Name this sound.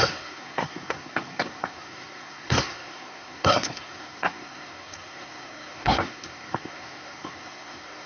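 stone hammer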